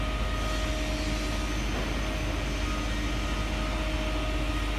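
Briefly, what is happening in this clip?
Steady hum of running machinery.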